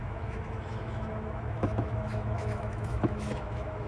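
Three short light clicks from long-reach hose-grip pliers and a spring hose clamp being worked onto a rubber PCV ventilation hose, two close together near the middle and one more near the end, over a steady low hum.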